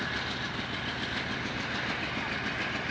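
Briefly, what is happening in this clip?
Freight train hopper and tank wagons rolling past, wheels clattering steadily over the rail joints.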